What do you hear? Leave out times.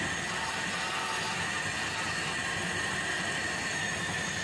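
Bandsaw running and cutting through wood as a strip is fed into the blade, with a steady high-pitched whine over the rasp of the cut.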